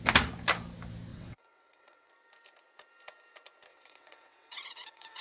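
A screwdriver backing out the T20 screws that hold a washing machine's water inlet valve assembly in place: two sharp knocks about half a second in, then faint scattered ticks and a quick run of clicks near the end.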